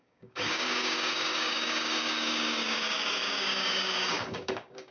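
A brushed DeWalt 20V MAX cordless drill/driver (DCD771) runs at steady speed for about four seconds with a high motor whine that sags a little near the end, then stops, followed by a few sharp clicks.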